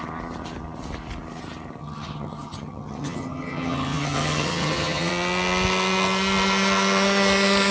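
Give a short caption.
Radio-controlled model gyrocopter's motor: a steady low hum.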